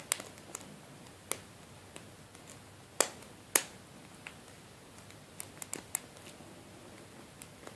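Small, irregular metallic clicks of a curve pick working the pin stacks of a brass Abus 85/50 padlock under tension, the two loudest about three and a half seconds in, as the picker works to regain a lost false set.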